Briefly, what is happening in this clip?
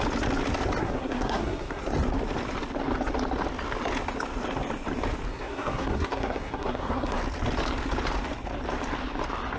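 Orbea Wild FS full-suspension mountain bike rolling over rocky gravel singletrack: tyres crunching over stones and the bike clattering over bumps, over a steady low rumble.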